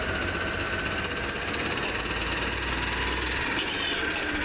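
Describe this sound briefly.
CNG engine of a Peterbilt 320 garbage truck rising in pitch as it pulls up.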